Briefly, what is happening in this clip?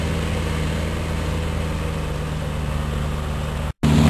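Engine of an off-road 4x4 working through deep mud.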